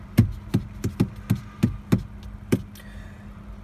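Regular clicking from a Ford's dashboard, about three clicks a second, with the ignition on and the engine off during an oil-life reset; the clicking stops just before three seconds in. A faint steady hum runs underneath.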